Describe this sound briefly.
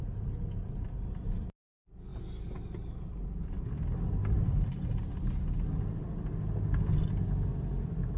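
Low rumble of engine and road noise inside a moving car's cabin.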